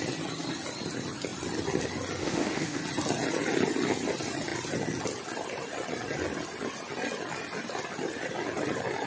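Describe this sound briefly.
Heavy rain pouring down steadily onto a waterlogged road and flooded ground.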